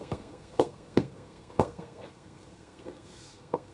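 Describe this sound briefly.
A cat's claws scratching and catching on a worn leather sofa arm: a dozen or so short, sharp scratches and clicks at irregular spacing.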